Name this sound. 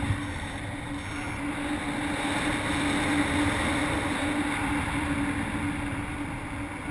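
wind noise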